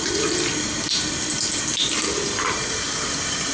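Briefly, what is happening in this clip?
Thin stream of water running from a mixer tap into a ceramic washbasin: a steady hiss.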